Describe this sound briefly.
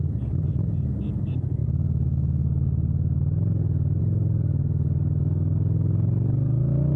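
Yamaha MT-07 (FZ-07) 689 cc parallel-twin engine running at low revs while the bike rolls through traffic.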